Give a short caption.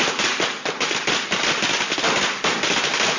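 A long string of firecrackers going off in a continuous rapid crackle of bangs and pops.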